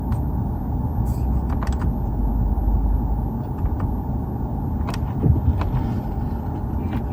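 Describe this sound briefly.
Scattered small clicks of the car radio's buttons and rotary tuning and volume knobs being pressed and turned, over a steady low hum.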